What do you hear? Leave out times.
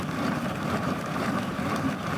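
Small food chopper with a clear bowl and teal top chopping onion.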